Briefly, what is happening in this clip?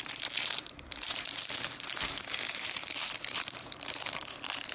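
Clear plastic bread wrapper crinkling and rustling in irregular bursts as it is handled and turned over in the hands.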